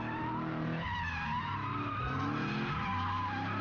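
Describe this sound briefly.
Drift cars sliding sideways through a corner: engines revving up and down over continuous tyre squeal.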